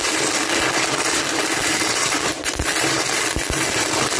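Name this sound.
welding arc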